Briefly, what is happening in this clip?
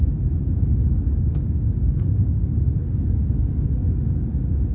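Steady low rumble inside the cabin of an Airbus A321 on final approach with its flaps extended.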